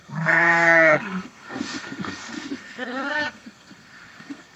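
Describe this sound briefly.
Sheep bleating: about five quavering bleats in a row.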